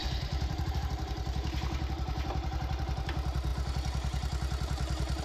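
Motorcycle engine running steadily at low revs just after being started, with an even, fast throbbing pulse and no revving.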